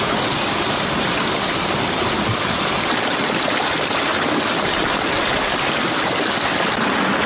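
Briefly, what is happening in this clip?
Water of a pondless waterfall splashing and rushing over boulders down a rocky stream bed, a steady rush of noise.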